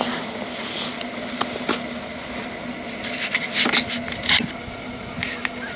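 Scattered faint clicks and taps, with one sharp click about four and a half seconds in, over a faint steady low hum.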